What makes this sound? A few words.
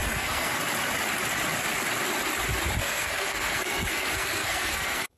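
stream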